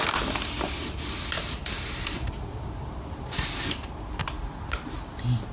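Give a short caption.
Workshop handling noises.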